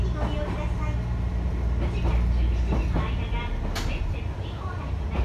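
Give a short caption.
Chikuho Electric Railway 3000-series electric car's nose-suspended (tsurikake) traction drive growling as the train runs, heard inside the car with the windows open. A steady low drone carries several sharp clicks.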